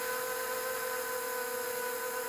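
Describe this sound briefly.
FPV multirotor drone's electric motors and propellers whining at a steady pitch, heard close up through its own onboard camera.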